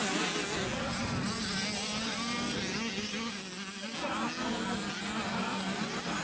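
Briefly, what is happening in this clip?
Small 65cc two-stroke motocross bike engines revving up and down in quick waves as the throttle is worked over the track.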